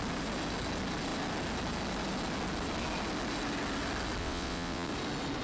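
A very loud, heavily distorted steady roar, overdriven to the point of clipping, with no breaks.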